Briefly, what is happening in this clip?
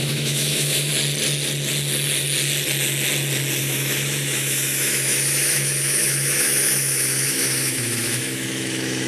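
Pro Farm pulling tractors' diesel engines running hard and steady under full load while pulling the weight sled: first an International.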